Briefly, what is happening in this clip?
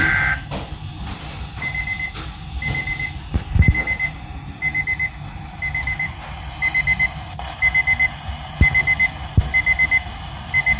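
Midland weather alert radio receiving a winter storm warning: two long buzzy data tones.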